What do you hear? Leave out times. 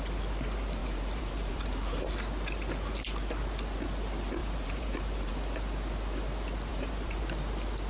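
A person slurping instant ramen noodles.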